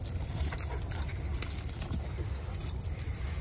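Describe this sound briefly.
Dog collar tags jingling with many small light clinks as a dog moves about, over a steady low rumble.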